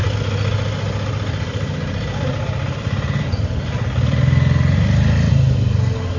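A small vehicle engine running at low revs with a steady low throb, a little louder about four seconds in.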